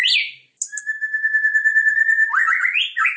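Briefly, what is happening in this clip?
White-rumped shama (murai batu) singing.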